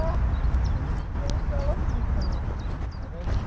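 Small birds chirping, short high chirps repeated many times over a steady low rumble on the microphone, with one sharp click about a second in.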